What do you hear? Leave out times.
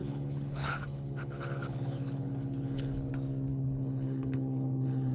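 Boat's electric trolling motor humming steadily, a low drone with even overtones that slowly grows louder.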